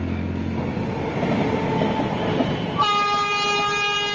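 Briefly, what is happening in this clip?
Indian Railways express train passing.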